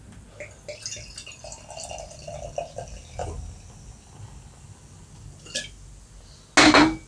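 Imperial stout poured from a bottle into a tilted glass: a faint trickle and gurgle for about three seconds. Then a brief, sharp louder sound about seven seconds in.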